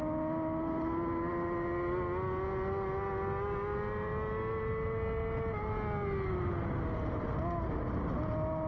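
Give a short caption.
Dwarf car's motorcycle engine at racing speed, heard on board on a dirt oval. Revs climb steadily down each straight.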